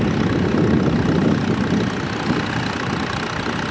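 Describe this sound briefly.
Engines of vintage farm tractors running steadily as the tractors pull ploughs through a field.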